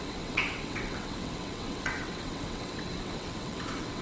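A few short plastic clicks as molecular model kit pieces are handled and pushed together, the sharpest near the end, over faint steady room noise.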